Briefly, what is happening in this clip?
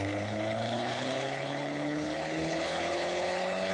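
Turbocharged 2.0-litre four-cylinder engine of a Hyundai Genesis Coupe with a Tomei MX7960 big turbo, making two full-throttle dyno pulls.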